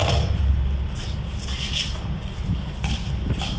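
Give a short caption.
Basketball players' sneakers shuffling and scuffing on a concrete court in a pickup game, a scattering of short scrapes and taps over a steady low rumble.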